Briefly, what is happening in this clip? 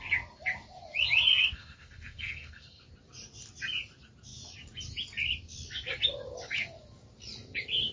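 Small birds chirping over and over in short, high calls, with a few lower calls among them.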